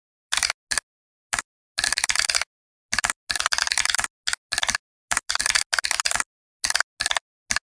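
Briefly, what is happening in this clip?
Typing on a computer keyboard: single keystrokes and quick runs of keys, with pauses of dead silence between them.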